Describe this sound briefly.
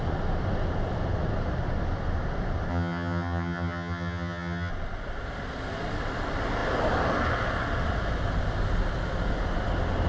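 Car driving on a road.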